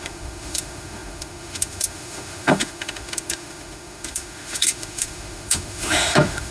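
Irregular sharp metal clicks and clinks as pliers grip and twist a GM side-post battery terminal bolt out of its cable end. The bolt is a low-profile type that is hard to get hold of. A louder click comes in the middle and another near the end.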